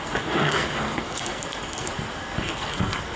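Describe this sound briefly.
Chewing and biting of fufu with ogbono soup, eaten by hand, with wet, sticky squishes as fingers pinch and dip the food.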